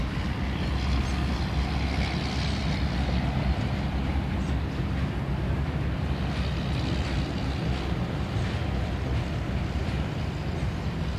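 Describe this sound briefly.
Freight train of covered hopper cars rolling past: a steady rumble of steel wheels on the rails, with a few faint clicks.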